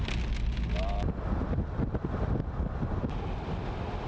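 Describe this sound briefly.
Heavy storm rain and wind on a car, a loud steady rushing noise with a low rumble.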